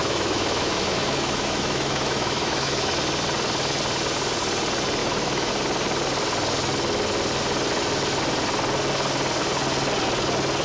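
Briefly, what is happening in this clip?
Rescue helicopter hovering close by: loud, steady rotor and turbine engine noise.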